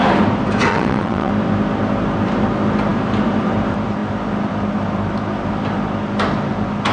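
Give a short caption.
Welder tacking an 18-gauge steel patch panel into a Triumph Spitfire's inner rear quarter structure.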